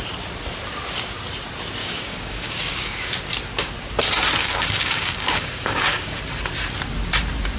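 Tissue paper rustling and crinkling under the hands as twine is wound and tied around a small wrapped parcel, a string of soft, irregular crinkles with a sharper one about three and a half seconds in.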